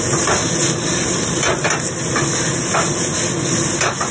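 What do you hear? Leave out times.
Fried rice sizzling in a wok as it is stir-fried with a spatula.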